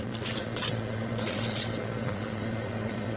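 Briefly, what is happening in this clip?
Close-up eating sounds from two people: scattered crunchy bites and chewing of fried chicken and fries, heard as short clicks and crackles, over a steady low hum.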